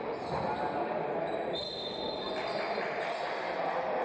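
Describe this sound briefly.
Basketball bouncing on a hardwood court in a large, echoing sports hall, with players' voices and calls heard throughout.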